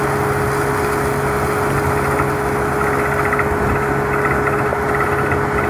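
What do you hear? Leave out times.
Water bore drilling rig running steadily: its engine and air compressor make an even drone with a constant whine, while compressed air blows water and rock dust out of the discharge pipe.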